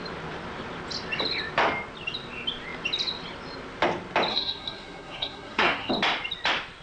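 Hammer blows on the aviary's wooden frame: a single strike about one and a half seconds in, then a run of strikes that come faster near the end. Short high-pitched chirps sound between the blows.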